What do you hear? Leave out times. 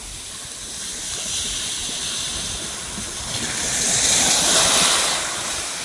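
Sea waves washing in over water covered with floating pumice, with wind on the microphone.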